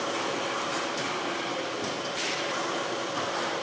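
Packaging-line conveyors and a checkweigher running steadily: a continuous mechanical hum with faint steady tones and scattered clacks of boxes and parts, one sharper clack about two and a half seconds in.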